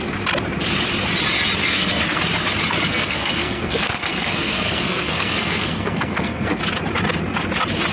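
Small metallic clicks and rattles of steel plates and hand tools being handled at a welding bench during fit-up, over a steady workshop hiss that grows brighter for a few seconds about a second in.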